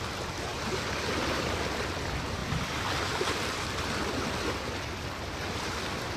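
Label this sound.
waves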